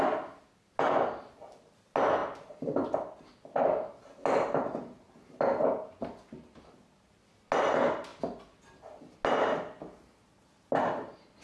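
Glass mixing bowl knocking against the worktop again and again, about once a second with a short pause near the middle, as stiff cocoa biscuit dough is pressed and kneaded by hand in it.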